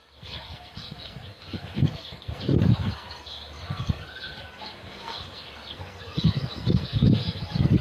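Birds chirping, with several low thumps and rumbles on the microphone, the loudest about two and a half seconds in and a cluster of them near the end.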